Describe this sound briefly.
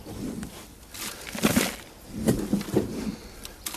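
Hands breaking apart and rummaging through the compost of a potato pot, an irregular run of crumbling and rustling noises.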